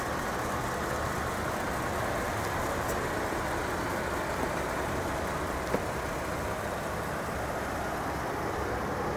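Steady low rumble of an idling vehicle engine, unchanging in level, with a faint click about five and a half seconds in.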